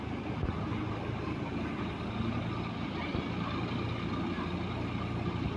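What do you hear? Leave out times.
Farm tractor engine running steadily at low revs.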